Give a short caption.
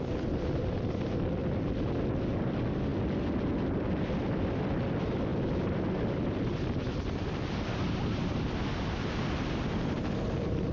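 Wind buffeting the microphone on a moving Yamaha MT-09 motorcycle, with its three-cylinder engine running steadily underneath.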